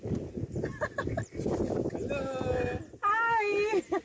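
People's voices talking, with one long, wavering drawn-out vowel in the last second.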